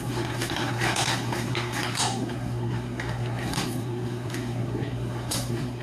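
Plastic candy pouch being handled and torn open, giving a few scattered sharp crinkles and crackles, most of them in the first half and two more later, over a steady low hum.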